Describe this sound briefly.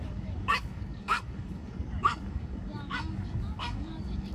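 A small dog yapping.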